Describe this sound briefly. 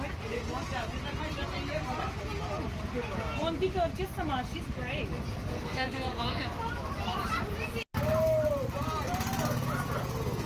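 Voices talking over the steady running of the small engine of an antique-style amusement-ride car.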